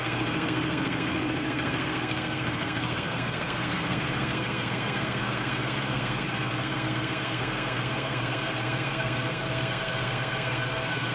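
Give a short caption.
Grizzly G0776 metal lathe running steadily under power feed, its motor and gears humming as the tool takes an automated turning pass along a cold-rolled mild steel bar.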